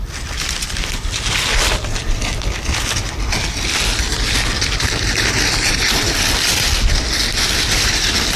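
Dry fallen leaves and twigs crunching and rustling underfoot in a dense, crackling run of steps, starting about half a second in.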